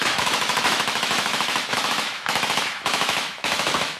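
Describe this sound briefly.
Automatic weapons fire in long, rapid bursts.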